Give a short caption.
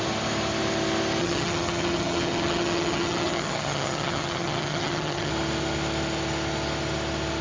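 Engine and hydraulic pump of a Hammar container side-loader running steadily, a droning hum with a few held pitches while the crane arms work the container.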